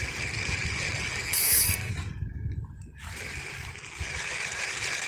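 Water sloshing and lapping around a small boat at sea.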